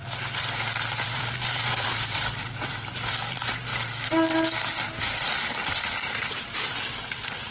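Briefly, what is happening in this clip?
Plastic bubble wrap and cloth wrapping rustling and crinkling as a parcel is unwrapped by hand.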